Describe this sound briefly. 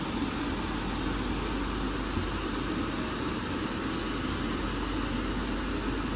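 Steady hum and whir of running machinery with fans, unchanging throughout, with a few faint ticks.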